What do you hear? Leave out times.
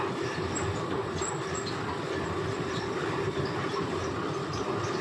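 Fabric checking machine running steadily with cloth feeding through its rollers: a continuous hum over a dense mechanical rattle.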